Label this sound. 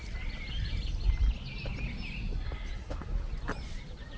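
crow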